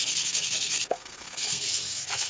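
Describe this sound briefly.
Sandpaper rubbed by hand in quick back-and-forth strokes over a dried gesso coat on a wooden cradled board, smoothing out bumps in the gesso.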